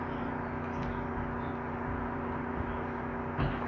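A steady low electrical hum with an even buzzing tone, unchanging throughout, with a faint knock of handling near the end.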